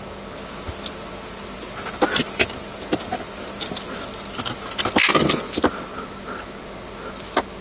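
Light clicks and taps of metal multimeter probe tips and handling against a pack of cylindrical battery cells, scattered and irregular, busiest a little past halfway with one last sharp click near the end.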